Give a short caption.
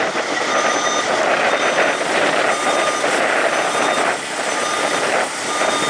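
A truck's backup alarm beeps at an even, repeating pace over the loud running of a heavy diesel truck that is moving slowly.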